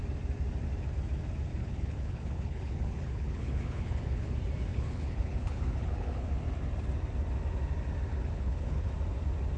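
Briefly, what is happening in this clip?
Large truck's diesel engine idling steadily.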